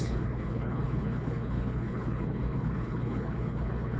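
Steady low hum with a faint hiss: room tone, with no distinct sounds standing out.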